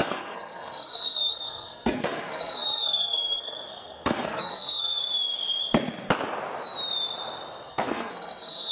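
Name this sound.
firework cake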